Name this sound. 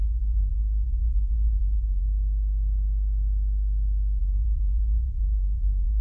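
drone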